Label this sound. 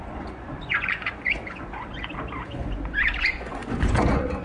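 budgie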